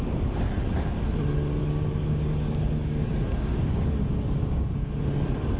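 Yamaha YZF-R1 RN19's inline-four engine with Akrapovič exhaust running at steady cruising revs, heavy wind rush over the camera. After a sudden cut near the end it runs at lower revs with less wind.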